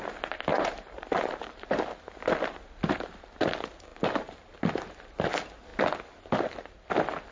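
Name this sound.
footsteps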